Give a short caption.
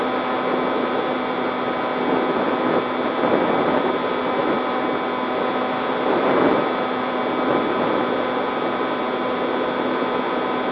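RC model plane's motor and propeller heard from the onboard camera in steady cruise: a steady hum of several fixed tones over rushing air, with a few brief swells of wind noise.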